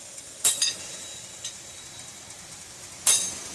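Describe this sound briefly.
Hammer blows on a steel rod held on an anvil while forging a chisel.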